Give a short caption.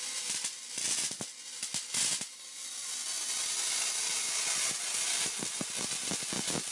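Miniature Tesla magnifying transmitter throwing high-voltage sparks from its can topload to a hand-held wire: a continuous loud crackling hiss of streamer breakout.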